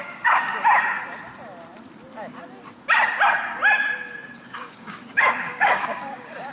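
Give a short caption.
Young Schapendoes dogs barking in play.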